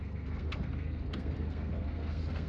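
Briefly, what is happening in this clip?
Vehicle engine running, heard from inside the cab as it drives on a gravel road, with a few short clicks.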